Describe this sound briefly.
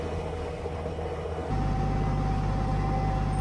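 Kubota BX23S compact tractor's three-cylinder diesel running steadily under load, driving the front snowblower.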